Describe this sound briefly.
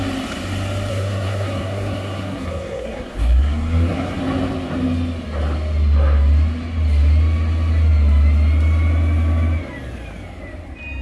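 Heavy diesel engines of dump trucks and a wheel loader at work: a continuous low engine drone that revs up and falls back again and again, with a couple of sharp knocks.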